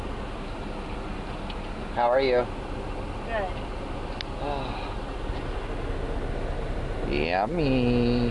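Steady low rumble of a semi-truck's diesel engine heard from inside the cab, with a few short bursts of voice over it.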